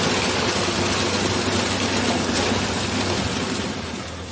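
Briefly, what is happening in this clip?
A truck-mounted concrete pump running, with concrete pouring from the delivery hose into the column formwork.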